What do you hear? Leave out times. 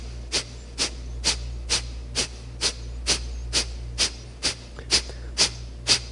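Kapalabhati breathing.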